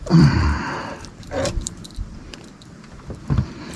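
Knocks, rattles and a jangle as a largemouth bass is swung aboard the boat and handled. The loudest rattle comes about a third of a second in and lasts about a second, followed by a few short clicks and knocks.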